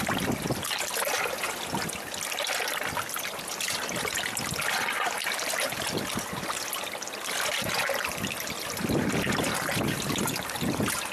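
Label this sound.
sea water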